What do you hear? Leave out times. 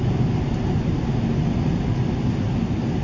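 Steady low roar of airflow and the GE90 engines heard inside the cabin of a Boeing 777-300ER in descent, with the wing spoilers raised as speedbrakes.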